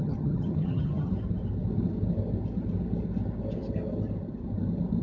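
Car engine and tyre noise heard from inside the cabin while cruising on a highway: a steady low drone.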